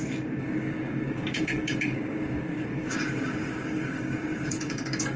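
Roulette gaming machine between spins: a steady low hum, with two short runs of rapid clicks, about one and a half seconds in and again near the end, as the next stake is placed.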